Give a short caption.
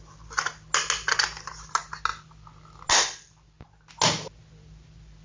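Several sharp plastic clicks.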